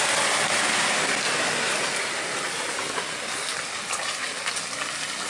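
Land Rover Defender 90 P300's 2.0-litre four-cylinder petrol engine running low under the crackle of its tyres rolling over mud, leaves and twigs at crawling speed, with scattered snaps, slowly fading as the vehicle moves away.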